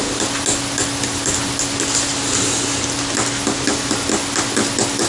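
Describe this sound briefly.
A small pointed tool picking and scraping at the back of a camera's leather covering, digging lumps of green corrosion out of the leather.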